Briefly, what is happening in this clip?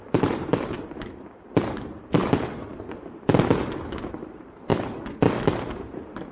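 Aerial fireworks display.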